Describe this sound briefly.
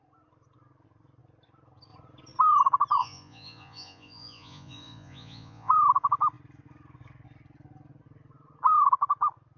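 Zebra dove (perkutut) cooing.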